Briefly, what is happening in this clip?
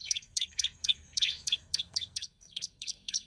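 Bar-winged prinia (ciblek) singing.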